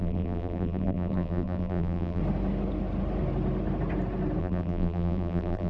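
Steady low rumble and hum inside the cabin of a dark-ride submarine vehicle, with a few fainter held higher tones over it.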